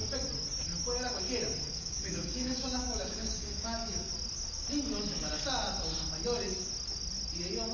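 A man's voice lecturing faintly from a distance, the words too indistinct to make out, over a constant high-pitched whine.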